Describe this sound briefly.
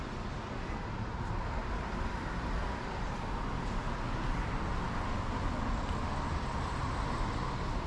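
Steady city street traffic on rain-wet roads.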